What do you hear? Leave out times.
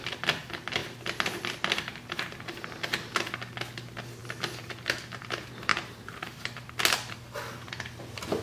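Irregular clicks, taps and light rattles of a Barkbusters VPS handguard being handled and fitted against a motorcycle handlebar.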